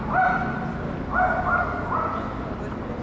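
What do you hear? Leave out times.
A dog barking, about eight short barks in clusters of two or three, over low street background noise.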